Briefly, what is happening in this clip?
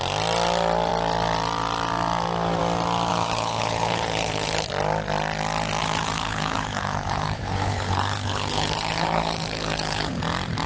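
Sport quad ATV engine revving up and down as the quad spins donuts and runs across snowy dirt. The pitch keeps rising and falling, with several sharp drops in engine speed.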